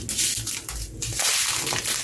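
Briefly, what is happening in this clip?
Small clear plastic bags of diamond-painting resin drills being handled and shuffled in the hands, the plastic crinkling in many short, irregular rustles.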